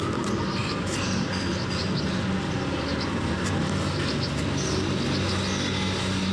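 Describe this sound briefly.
Steady outdoor background noise: a low, even rumble, with scattered faint high chirps and ticks.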